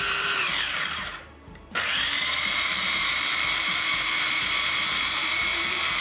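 Kenwood electric mini chopper running in pulses as it blends egg whites, lemon juice and garlic: a steady high whine that winds down about half a second in, then after a short pause a second run of about four seconds that falls in pitch as it spins down near the end.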